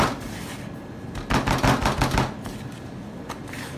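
A hand patting a raw chicken breast into a plate of breadcrumb and oat coating: a quick run of soft pats at the start and another run of four or five pats about one and a half seconds in.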